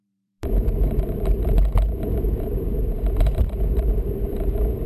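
Car road noise heard from inside the cabin: a steady low rumble of tyres and engine while driving, cutting in abruptly about half a second in, with scattered light clicks.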